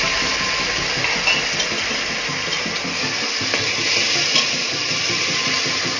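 Onion and tomato masala sizzling in an aluminium pot as it is stirred with a metal slotted spatula, with a few light clinks of the spatula against the pot.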